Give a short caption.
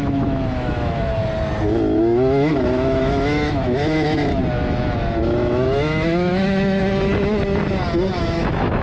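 KTM 65 dirt bike's small two-stroke single-cylinder engine revving hard under riding. Its pitch climbs and drops over and over as the throttle is worked through the track's corners and straights.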